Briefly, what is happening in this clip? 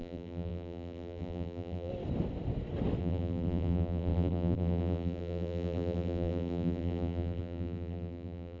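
Nissan Navara D22 4WD driving up a steep dirt hill track, with the engine's low rumble and wind buffeting the outside-mounted camera microphone.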